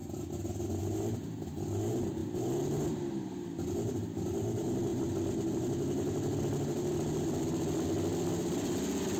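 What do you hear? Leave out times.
John Deere competition pulling tractor's engine idling through its twin vertical stacks.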